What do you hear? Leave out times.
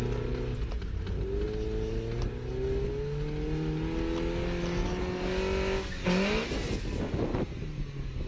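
Mazda Miata's four-cylinder engine being driven hard on a dirt road.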